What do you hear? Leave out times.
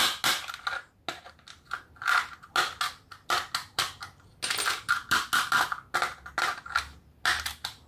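Plastic housing parts of a Noark fuse disconnector being pried apart and handled: a long run of small clicks, cracks and rattles, with a few louder snaps scattered through.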